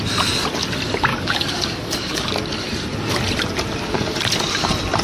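Hands sloshing and groping in shallow, muddy paddy-field water, with many small splashes and drips.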